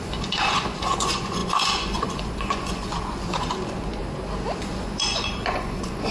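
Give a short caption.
Hands unplugging plastic wire connectors and handling parts.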